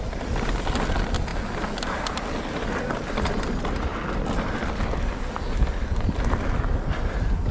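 Wind rushing over an action camera's microphone as a mountain bike rides fast down a dirt trail, with the rumble of the tyres and frequent sharp clicks and rattles from the bike over the bumps.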